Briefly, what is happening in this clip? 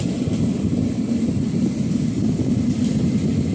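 Indian Railways passenger train running along the track, heard from aboard the coach: a steady rumble of the wheels on the rails with scattered sharp clicks.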